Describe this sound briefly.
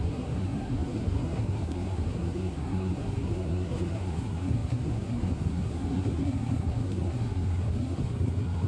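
Steady low drone of a long-distance coach's engine and tyres on the road, heard from inside the cabin.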